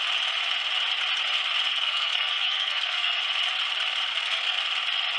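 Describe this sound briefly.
Small gas engine on a homemade bandsaw sawmill being pull-started: a few short clicks.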